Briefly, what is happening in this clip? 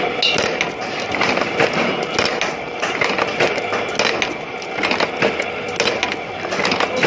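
Automatic wire-forming machine bending steel wire into belt buckle frames, running with rapid, repeated metallic clacks over a steady tone.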